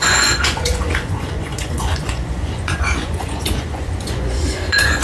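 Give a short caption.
Metal spoons and forks clinking and scraping against ceramic plates and bowls while eating, in scattered short sharp clicks.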